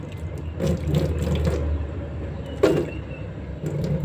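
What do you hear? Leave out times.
Water splashing and pouring, with a few sharp knocks, over a steady low hum.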